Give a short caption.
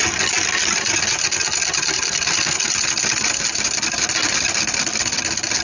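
Wire balloon whisk beating a thin egg yolk, sugar and milk custard mixture in a glass bowl: fast, steady clicking and rattling of the wires against the glass.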